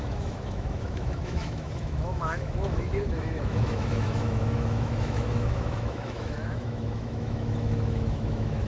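Coach engine and road noise heard from inside the passenger cabin at highway speed, a steady low drone. About three and a half seconds in, the engine note rises and holds steadier and louder, as under harder pull.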